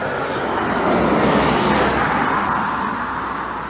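A car driving past on the road, its noise swelling to a peak about two seconds in and then fading away.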